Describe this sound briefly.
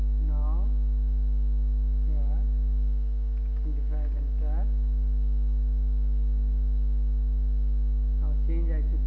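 Steady electrical mains hum in the recording, a low buzz with a ladder of even overtones above it that never changes. A few faint short sounds that bend in pitch come and go in the background.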